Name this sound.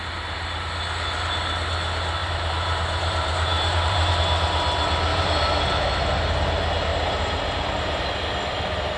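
freight train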